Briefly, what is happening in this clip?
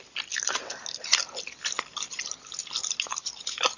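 Close-miked eating of saucy stir-fried udon and instant noodles: wet chewing and slurping, with quick irregular mouth smacks and squishes.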